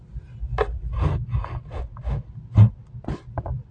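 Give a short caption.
Bedding being handled as a bed is made.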